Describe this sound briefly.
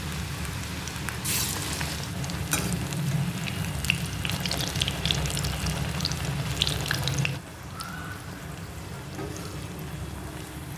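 Battered spinach leaves deep-frying in hot oil in a steel kadai.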